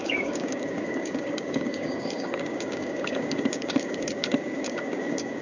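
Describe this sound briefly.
An insect's steady high trill, breaking off briefly now and then, over a steady low rush of creek water, with many small sharp clicks of pearls knocking against each other and against the mussel shell as they are picked out by hand.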